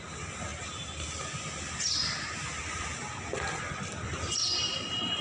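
A bird chirping twice, short high downward chirps about two and a half seconds apart, over faint steady outdoor background noise.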